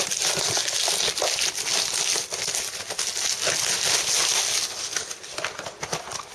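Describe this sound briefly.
Plastic-foil trading card booster pack wrapper crinkling continuously as it is handled and torn open.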